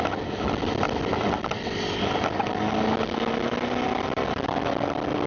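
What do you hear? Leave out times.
Formula Vee race car's air-cooled Volkswagen flat-four engine running hard at racing speed, heard from the cockpit. Its pitch climbs slowly several times as the car accelerates, dropping back at each shift or lift.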